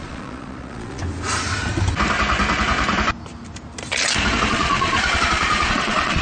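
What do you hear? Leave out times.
Carburetted VW Jetta petrol engine being cranked on the starter in long bursts with pauses between them, a hard start of an engine that is flooded.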